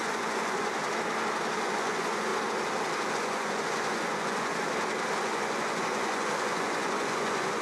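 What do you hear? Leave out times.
New Holland CR9.90 combine harvester running under load while harvesting with a 13.6 m Draper header: a steady, dense machine hum with a faint low drone, at an even level.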